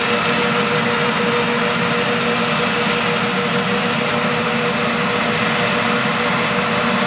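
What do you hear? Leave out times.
John Deere 8R-series tractor and the Amadas pull-type peanut combine it is pulling, running steadily while digging and picking peanuts: a constant mechanical drone with a steady hum.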